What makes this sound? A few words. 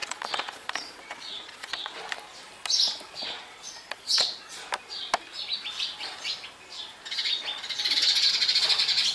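sparrow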